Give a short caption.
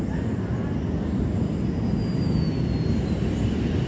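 Steady low outdoor rumble.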